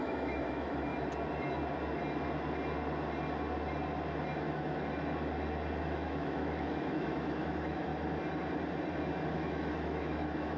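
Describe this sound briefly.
Canadian National diesel locomotives leading a train past at close range: steady engine and rail noise with no letup.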